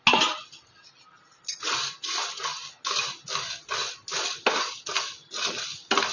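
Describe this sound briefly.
Coriander seeds, dried ginger and whole spices being dry-roasted and stirred with a wooden spatula in a nonstick frying pan.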